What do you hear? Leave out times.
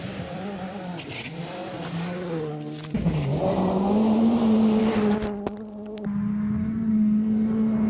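Rally cars at full speed on a gravel stage, their engines revving high and dropping through gear changes over several passes, with the sound changing abruptly between them. Loose gravel sprays and scrapes under the tyres.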